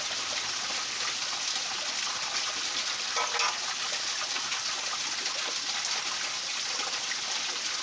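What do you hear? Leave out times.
Water gushing from a chute and splashing onto the paddles of a flat wooden mill wheel, a steady rush.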